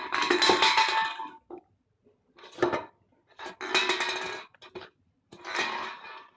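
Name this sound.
soda can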